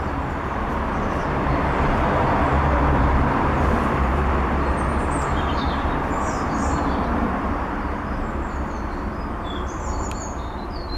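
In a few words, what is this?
ambient rumble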